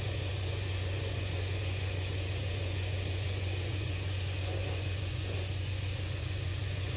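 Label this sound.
pressure washer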